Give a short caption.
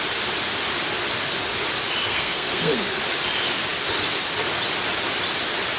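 Waterfall plunging from a high cliff into its pool: a steady, unbroken rush of falling water.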